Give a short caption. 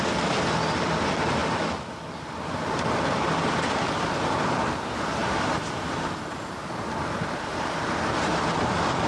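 Road noise of a moving car: a steady rush of tyres and wind.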